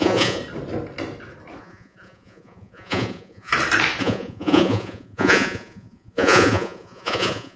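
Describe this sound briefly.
Aluminium window-frame profiles and steel hand tools being handled on a workbench: irregular metallic clinks, taps and knocks with some scraping.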